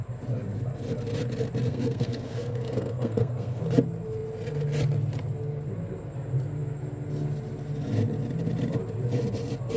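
Bare fingers scraping and clawing soft, flaky frost off a freezer's inner wall, in irregular scratchy, crunchy strokes over a steady low hum. One sharper crunch about four seconds in.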